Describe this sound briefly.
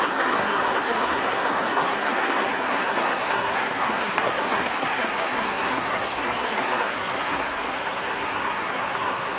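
A river flowing steadily: an even, continuous rush of water.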